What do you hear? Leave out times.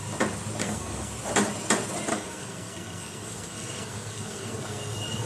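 Water in a frying pan of pointed gourd and potato pieces heating over a turned-up gas flame and nearing the boil.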